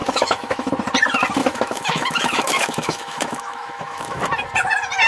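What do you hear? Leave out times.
Plastic bag of shredded lettuce crinkling and rustling as it is shaken out over food, with repeated high-pitched, wavering squeals over it and a faint steady hum underneath.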